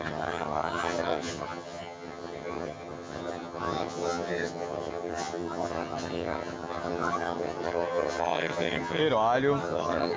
R. Act, Cachoeira - BA, Brasil - Feira, Vendedor de tempero - Market Place, green seasoning salesman
Feira, sábado de manhã, um feirante vende tempero verde.
Market Place, Saturay morning, a salesman sells green seasoning.